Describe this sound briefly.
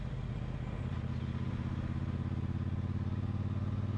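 A road vehicle's engine running steadily on the move.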